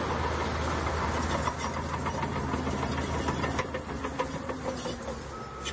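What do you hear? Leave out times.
Heavy earthmoving machinery at work.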